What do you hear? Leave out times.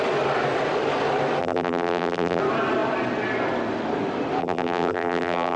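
Engines of dirt-track modified race cars running hard at racing speed: a loud, steady engine noise with no let-up as the cars race down the straight and into the turn.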